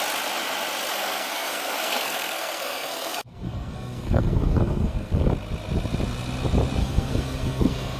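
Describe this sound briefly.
Swaraj 843 XM tractor's diesel engine running steadily as it works through paddy-field mud on iron cage wheels.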